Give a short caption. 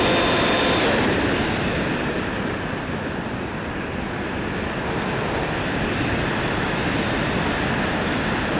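Bixler 2 model plane's electric pusher motor whining steadily over heavy wind rush on the onboard camera's microphone.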